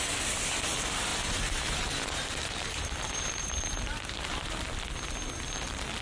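Steady rain, with the patter of many small drops over a low rumble.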